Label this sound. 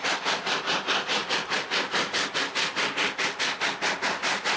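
steam locomotive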